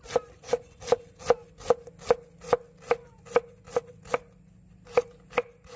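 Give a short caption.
Large kitchen knife chopping on a wooden cutting board.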